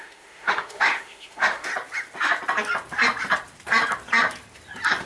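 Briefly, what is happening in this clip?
Ducks quacking over and over in short calls close together.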